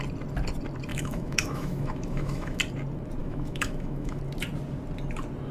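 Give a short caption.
Close-miked chewing of grilled beef brisket and kimchi: wet mouth clicks and smacks at an irregular pace.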